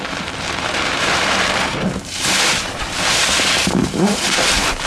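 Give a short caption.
A wet blue sponge squeezed and kneaded by hand in a basin of soapy water and thick foam: repeated squelching and sloshing in bouts, with quieter stretches between.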